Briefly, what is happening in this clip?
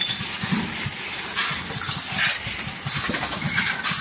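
Automatic sauce filling and vacuum capping machine running.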